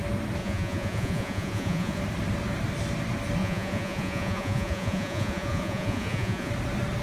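Steady rumbling drone of the electric air blowers that keep inflatable bounce houses inflated, with a constant hum tone running through it.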